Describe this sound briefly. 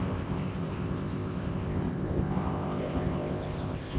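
Outdoor city ambience: a steady low rumble of road traffic.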